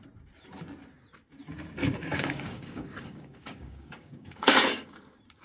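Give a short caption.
A large wooden cabinet being slid and walked off a pickup truck's bed by hand, scraping and knocking.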